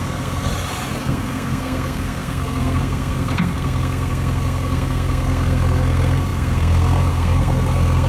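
A steady, low engine-like idling drone, with one sharp click about three and a half seconds in.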